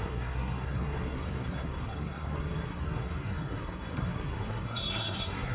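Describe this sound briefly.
Steady low rumble of busy road traffic, with cars, trucks and motorbikes moving through a large intersection.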